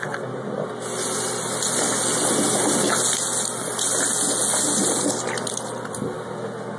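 Water running steadily into a basin, starting about a second in and stopping just before six seconds, with a few small knocks as it stops.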